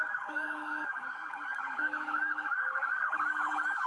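Several emergency-vehicle sirens sounding at once, their pitches sweeping up and down quickly and overlapping. A steadier low tone sounds on and off underneath, about four times.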